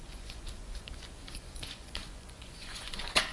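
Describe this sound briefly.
Fingertips running over a fanned-out row of cards, making faint light clicks and ticks against the card edges.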